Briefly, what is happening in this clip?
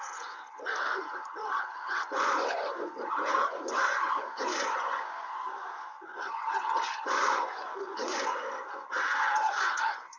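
A film soundtrack of a troop of man-apes calling and screaming over one another, a dense, uneven chorus of ape cries.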